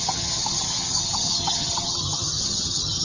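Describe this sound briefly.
Steady high hiss of open-air ambience.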